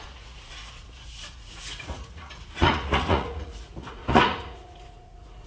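Metal clanking and knocking as a truck's factory diesel particulate filter is worked loose from its exhaust hanger and bracket. The two loudest knocks come about two and a half and four seconds in, and the second leaves a brief metallic ring.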